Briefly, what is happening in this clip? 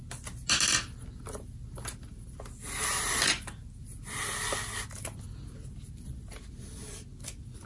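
Leather lace pulled through the web loops of a leather baseball glove with a metal lacing needle: a few short scraping pulls of lace sliding against leather.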